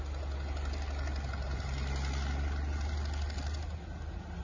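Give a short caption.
A heavy engine running steadily with a deep low drone, swelling slightly a couple of times.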